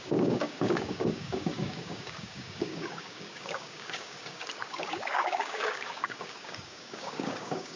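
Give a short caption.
Canoe paddling.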